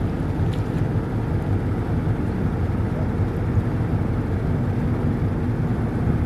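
A motorboat engine running steadily, mixed with wind noise on the microphone.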